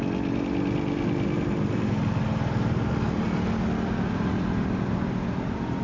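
Heavy diesel vehicles passing close by: a truck towing a trailer pulls away, then a Mercedes-Benz OH1521 tour coach drives past. A steady engine drone runs over road noise, and its pitch changes about two seconds in as the coach takes over.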